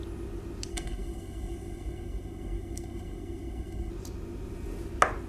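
A few faint light clicks of small steel parts being handled while a needle oiler is brought to a screw's threads on a mechanical calculator's frame, with one sharper click about five seconds in. A low steady hum runs underneath.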